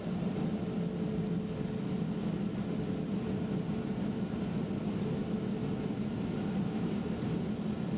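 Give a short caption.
Automatic car wash machinery heard from inside the car: a steady, loud drone with a hum.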